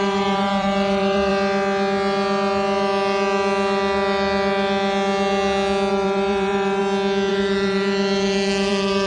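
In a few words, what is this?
ship horn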